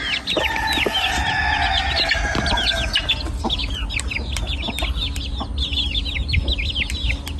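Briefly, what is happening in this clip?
Chickens clucking and calling, with many short, high chirps throughout.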